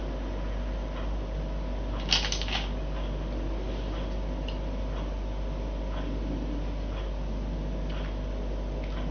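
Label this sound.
tongs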